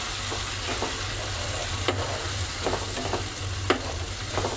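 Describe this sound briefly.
Thick onion, tomato and garlic gravy sizzling in hot ghee and oil in a non-stick frying pan as it is stirred with a spatula, with irregular taps and scrapes of the spatula against the pan over a steady sizzle.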